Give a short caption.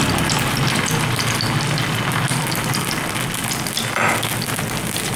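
Hot dosa tava sizzling loudly as water is sprinkled on it. After a cut comes a much quieter, steady sizzle as dosa batter is poured onto the pan and spread.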